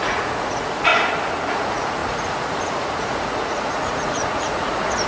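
Steady background hum of distant traffic, with short, faint high-pitched bird chirps scattered through and one sharp knock about a second in.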